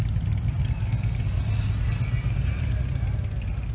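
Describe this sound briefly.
Harley-Davidson V-twin motorcycle engine running as the bike rides slowly along a street, a steady low rumble.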